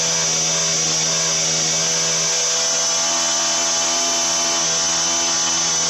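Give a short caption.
Motorized bicycle's small two-stroke kit engine revved over and over while standing, its pitch climbing and falling with each blip of the throttle, a high-pitched buzz that sounds like a dental drill. It runs cleanly with its carburetor jetting fixed.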